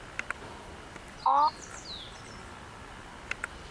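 Birds calling over a quiet background: one short, loud pitched call about one and a half seconds in, then a thin high chirp that falls in pitch just after it.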